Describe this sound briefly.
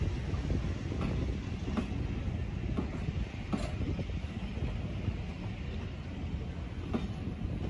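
Class 50 diesel locomotive 50033 with its English Electric 16-cylinder engine running under a train.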